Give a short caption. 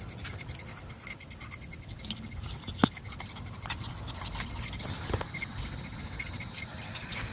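A metal-toothed deshedding comb scratching through a short-haired Chihuahua's coat, pulling out loose shedding undercoat in faint, irregular strokes, with a few sharper clicks.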